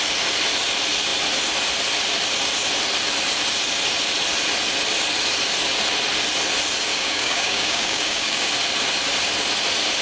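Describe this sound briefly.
BR Standard Class 5 4-6-0 steam locomotive No. 73096, standing in the station, blowing off steam in a loud, continuous, unbroken hiss: boiler pressure at its limit and the safety valves lifting.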